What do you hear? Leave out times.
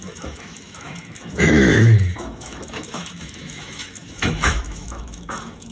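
Hampton Bay Gazebo II ceiling fan running with a faint steady whoosh of its spinning blades.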